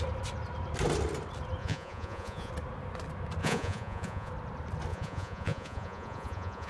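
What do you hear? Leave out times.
Basketball bouncing on an asphalt driveway.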